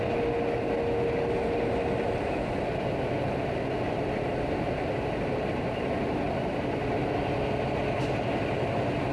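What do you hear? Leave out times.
Steady engine and road noise heard inside a semi truck's cab while it rolls down a long highway grade.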